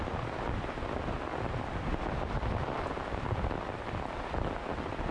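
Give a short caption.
Heavy monsoon rain falling steadily, with a low rumble that swells and fades underneath.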